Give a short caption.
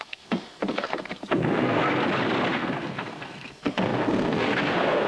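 Action-film battle effects: a few sharp gunshots.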